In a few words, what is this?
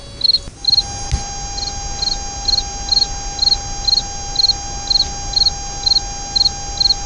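cricket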